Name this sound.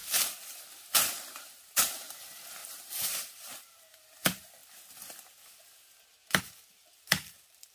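wood chopping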